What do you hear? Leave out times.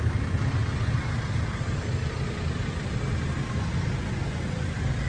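Steady low rumble of a vehicle engine idling amid street traffic.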